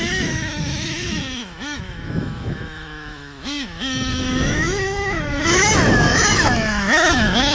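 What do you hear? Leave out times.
Small nitro engine of an RC monster truck revving up and down constantly as it is driven hard over gravel.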